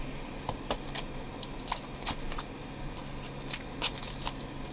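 Tape being peeled off a kraft cardboard sleeve as it is handled: irregular short crackles and rustles.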